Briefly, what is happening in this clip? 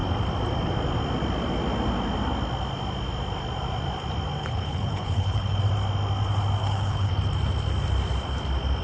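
Crickets trilling steadily in a high, even tone at dusk, over a low steady rumble.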